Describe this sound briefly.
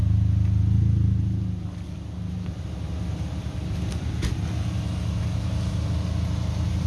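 Car engine running loudly and steadily.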